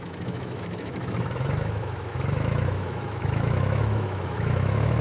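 Old IMT farm tractor's diesel engine running, its low, rapid firing rhythm getting louder a couple of seconds in as it is revved up.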